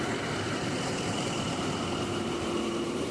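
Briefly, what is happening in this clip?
Pakistan Railways GE U20C diesel-electric locomotive pulling a passenger train out of the station.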